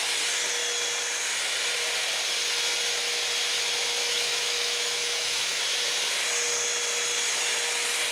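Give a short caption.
Bissell Bolt Ion XRT cordless stick vacuum running at full power, a steady loud whir with a constant motor whine, as it is pushed over ceramic tile.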